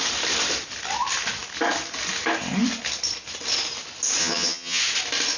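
A dog whines briefly a couple of times, short rising whimpers. Thin plastic bags of LEGO pieces crinkle while being handled, with a few light knocks on a wooden table.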